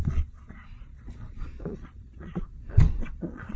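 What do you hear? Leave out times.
Lion cubs making a string of short calls, with a few low thumps among them.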